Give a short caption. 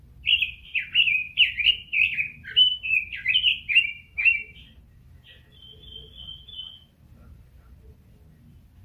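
Red-billed leiothrix (Pekin robin) singing.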